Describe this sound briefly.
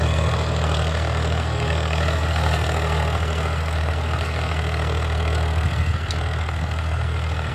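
Powertrac Euro 50 tractor's three-cylinder diesel engine running steadily under load as it pulls a tine cultivator through the soil.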